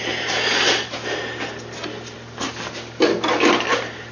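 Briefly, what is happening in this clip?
Fingers rubbing over and inside the freshly bored end of a steel lathe tailstock ram.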